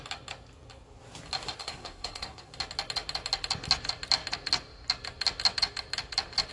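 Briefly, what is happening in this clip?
Pet rat licking the metal sipper tube of a cage water bottle while drinking: rapid clicking of tongue on the metal spout that runs on steadily and breaks off briefly a few times.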